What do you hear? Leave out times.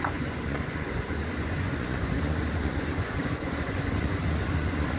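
Engine and road noise of a slowly moving car, heard from inside: a steady low hum.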